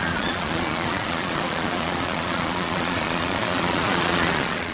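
Ocean surf breaking and washing through shallow water, a steady loud rush with faint distant shouts and voices of swimmers; it swells briefly, then fades and cuts off abruptly near the end.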